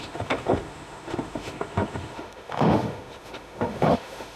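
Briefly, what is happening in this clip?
Irregular knocks, thumps and rustles of camping bags and gear being handled and loaded into a pickup's tray.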